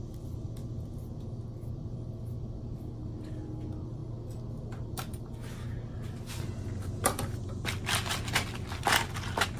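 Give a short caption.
A steady low hum runs throughout.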